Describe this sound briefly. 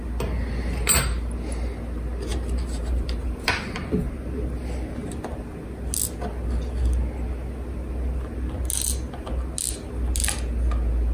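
Small scattered clicks and taps of brass padlock parts (the plug, pin tumblers and springs) being handled and set into a pin tray as the lock cylinder is taken apart.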